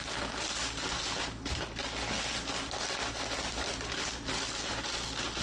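Plastic zip-top bag crinkling and rustling in a continuous, irregular crackle as potato chips inside are crushed by hand and mixed with breadcrumbs and dried herbs.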